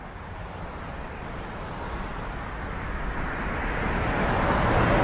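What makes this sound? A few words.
noise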